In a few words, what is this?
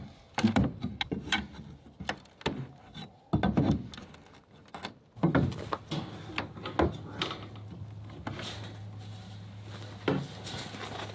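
hammer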